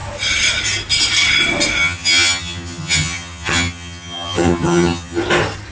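Cutlery clinking and scraping against ceramic plates for about two seconds, then several separate sharp knocks of dishes being moved and set down on a wooden table.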